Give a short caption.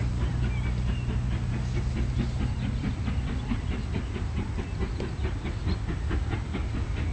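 Steam locomotive hauling a passenger train, its exhaust beating in a rapid, even rhythm over a low rumble.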